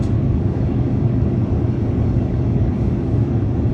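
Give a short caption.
Steady cabin roar of an Airbus A330-203 on approach for landing: the General Electric CF6-80E1 turbofan and the airflow over the fuselage, heard from a window seat over the wing, with a steady hum through it. A few faint clicks.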